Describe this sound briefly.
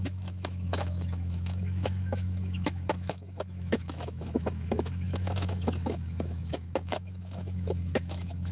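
A hatchet chopping into green bamboo poles: sharp, irregular knocks, often several in quick succession, over a steady low motor hum.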